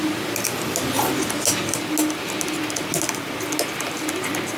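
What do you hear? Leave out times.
Small irregular clicks and taps of a screwdriver and screws on the plastic parts of a DJI Mavic Pro drone during reassembly.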